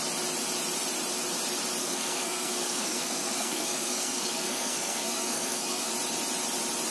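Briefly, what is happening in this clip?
CNC router spindle running with a steady whine as its bit carves a pattern into a sheet board, over a continuous hiss of cutting.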